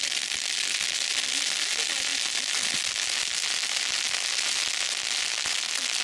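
Steady rain pattering, a dense crackle of fine drops.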